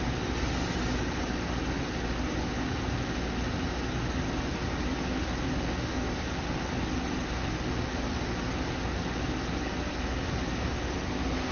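A steady machinery drone with an even hiss and a low hum, unchanging throughout, with no distinct knocks or clicks.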